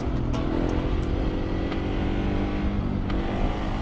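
Husqvarna 701 Supermoto's single-cylinder four-stroke engine running under throttle on the move. Its pitch dips briefly about three seconds in, then climbs again.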